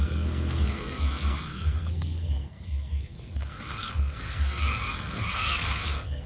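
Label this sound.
RC truck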